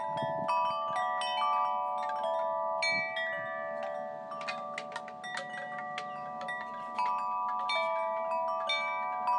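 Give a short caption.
Wind chimes ringing: many overlapping, long-sustained tones struck at irregular moments, with no steady beat.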